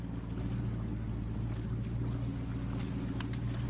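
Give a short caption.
Fishing boat's engine running steadily, a loud low hum.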